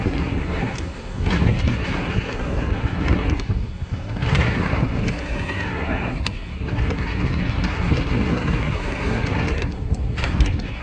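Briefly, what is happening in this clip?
Mountain bike riding fast down a packed dirt and gravel trail: wind buffeting the camera microphone over the tyres on dirt, with frequent knocks and rattles as the bike hits bumps.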